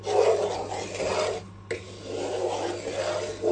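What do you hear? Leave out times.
Wooden spatula scraping and stirring semolina around a kadhai, in repeated strokes one after another, as the suji is roasted in desi ghee for halwa.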